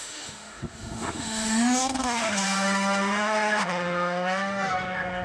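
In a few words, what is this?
rally car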